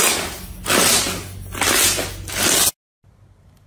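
Hands squeezing and kneading a large mass of clear, bubbly slime: four crackling squelches about a second apart, then the sound cuts off abruptly.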